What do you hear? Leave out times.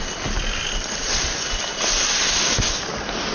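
Mountain bike riding over a dirt singletrack: tyres crunching over the ground.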